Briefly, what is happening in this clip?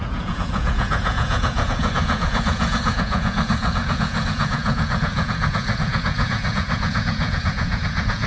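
Steam locomotive hauling a passenger train past, working hard under steam, with the running of the train on the rails.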